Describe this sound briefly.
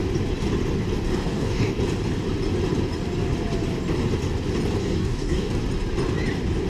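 Tilt-A-Whirl running: a steady, loud rolling rumble of its platforms and spinning cars going round the undulating track, with faint voices and short shouts over it.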